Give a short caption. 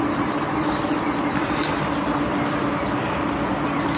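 Two people eating rice and curry, one by hand and one with a spoon: faint mouth sounds and small spoon clicks over a steady background hiss, with several faint, short, high chirps.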